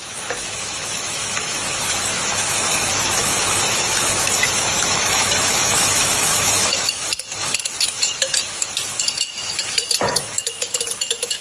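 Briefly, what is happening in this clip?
Tomato-chilli sauce sizzling in a wok.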